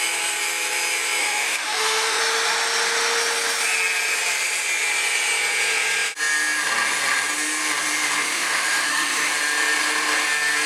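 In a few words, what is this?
power saw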